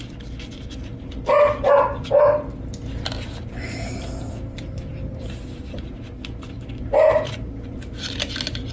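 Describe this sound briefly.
A dog barking in short, separate barks.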